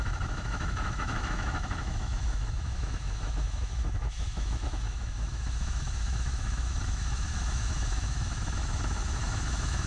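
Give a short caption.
Le Rhône 80 hp rotary engine of a Fokker Dr.I running steadily on the ground, heard from the open cockpit.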